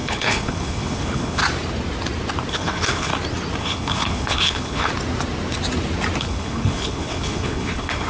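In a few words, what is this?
plastic packaging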